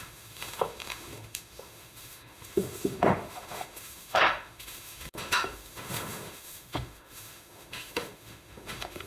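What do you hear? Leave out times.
Plastic cling film pulled off its roll, cut and crinkled as it is wrapped around stacks of dough rounds on a wooden board, with scattered knocks and taps from things set down on the board.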